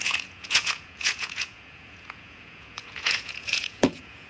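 Dog biscuits crunching and crackling in several short bursts, with a few sharp clicks and a quieter stretch in the middle.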